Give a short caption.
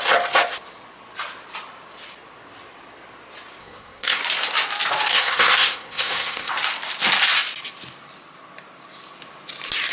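Clear plastic bags crinkling and crisp puffed-grain oranda bars crackling as they are handled and packed.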